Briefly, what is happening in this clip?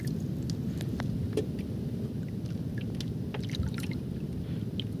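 Steady low wash of water and wind around a small outrigger fishing boat on the sea.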